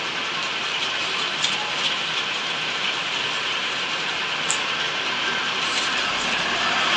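Large tailor's scissors cutting through a paper pattern, with a few faint snips, over a steady rushing background noise.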